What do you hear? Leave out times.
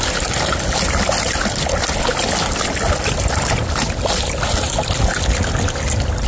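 Water splashing and lapping against a small inflatable electric boat moving through light chop, with wind on the microphone. A steady, even wash of noise.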